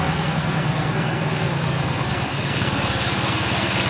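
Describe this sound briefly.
Bolens HT-20 garden tractor's engine running steadily just after its first cold start following long storage, while the tractor is driven around.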